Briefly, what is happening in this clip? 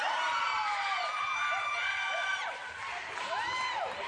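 Basketball shoes squeaking on a hardwood gym floor in many short rising-and-falling squeals, over crowd voices and shouts echoing in the gym.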